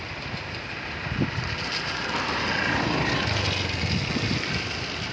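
Outdoor field ambience: a steady rushing noise that grows louder about one and a half seconds in, with irregular low thumps of wind on the microphone.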